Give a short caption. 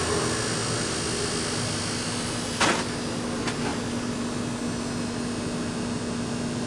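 Cotton candy machine's spinning head running with a steady motor hum as sugar floss is spun. The hum's pitch and level change abruptly a few times.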